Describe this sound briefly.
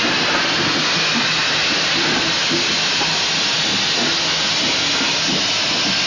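Small steam tank locomotive shunting wagons, with a loud steady hiss of steam and an uneven low rumble of the engine and wagons.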